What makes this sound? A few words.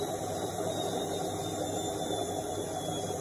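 washing machine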